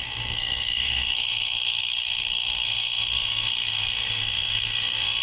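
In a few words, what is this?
TV power supply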